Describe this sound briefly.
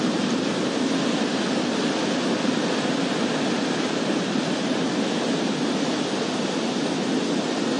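Ocean surf breaking on a beach: a continuous, steady rushing wash of waves.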